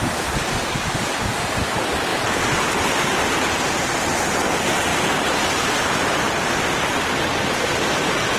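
Steady rush of surf, with wind buffeting the microphone.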